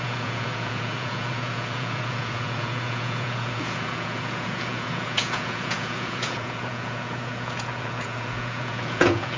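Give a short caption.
A pot of maesaengi seaweed soup bubbling on the stove, with water sounds over a steady low hum.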